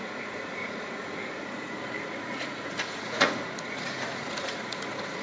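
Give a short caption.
Industrial machinery running with a steady hum and a high-pitched whine.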